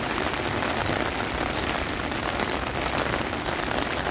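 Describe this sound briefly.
Heavy rain pouring steadily onto wet pavement and grass, an even hiss of splashing drops.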